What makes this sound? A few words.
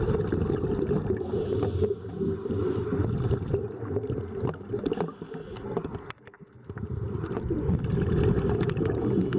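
underwater bubbles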